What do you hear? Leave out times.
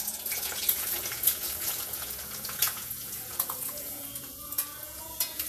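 Steel spoon stirring boiled eggs in dry masala powder in a stainless steel kadai, clinking and scraping against the pan.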